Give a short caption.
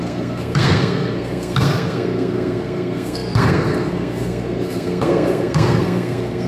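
Basketballs bouncing on a hard court floor: about five separate sharp thuds at uneven intervals, each echoing in a large hall, over a steady low hum.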